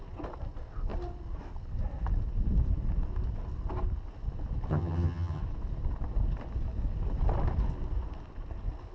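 Downhill mountain bike riding over a rough dirt trail: wind buffeting the camera microphone with a heavy low rumble, and the bike rattling and knocking over bumps and roots.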